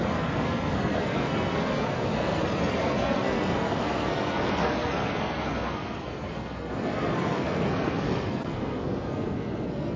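Ocean surf breaking and washing up the beach, with wind rumbling on the microphone. The wash eases for a moment about halfway through, then builds again as the next wave comes in.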